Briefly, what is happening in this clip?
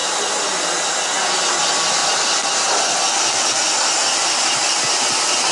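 Roomba robot vacuum cleaner running on a tiled floor: a steady whirring hiss of its suction fan and brushes.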